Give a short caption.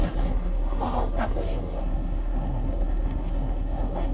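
Steady low engine and road rumble heard from inside a moving car's cabin, with brief snatches of talk between the occupants.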